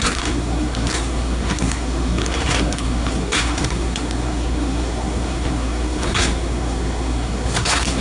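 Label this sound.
handling noise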